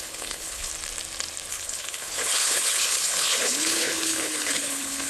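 Small onions, ginger-garlic paste and chillies sizzling in sesame oil in a clay pot, stirred with a wooden spatula; the sizzle grows louder about two and a half seconds in.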